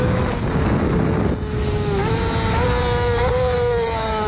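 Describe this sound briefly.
Sport motorcycle engine running at high revs, heard from the bike itself with wind rushing over the microphone. The engine note holds with a few small jumps.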